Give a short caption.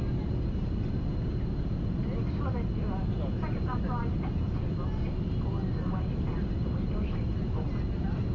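Steady low roar of cabin noise inside a Boeing 747-400 in flight, with a faint high steady whine over it. Indistinct passenger chatter is heard under the noise.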